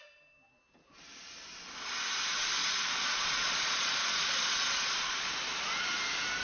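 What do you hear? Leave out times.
Narrow-gauge steam locomotive's whistle.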